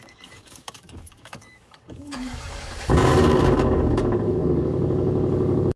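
Pickup truck engine being started: light clicks, then the starter cranking, and the engine catches about two and a half seconds in and runs loud until the sound cuts off suddenly near the end.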